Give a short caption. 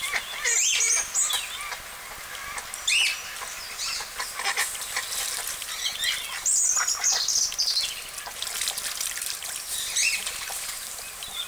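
Birds calling.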